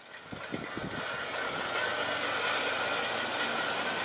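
Large electric pedestal fan running, its air stream buffeting the microphone with low thumps in the first second, then a steady rushing with a thin steady tone.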